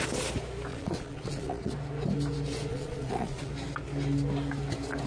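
Light clicks and taps of small toys being picked up and handled on a wooden shelf, a few scattered knocks, over a faint low hum that comes and goes.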